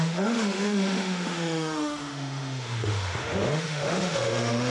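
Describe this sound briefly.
Historic rally cars at full throttle through a stage, engines revving up and down in pitch through the gears as they pass.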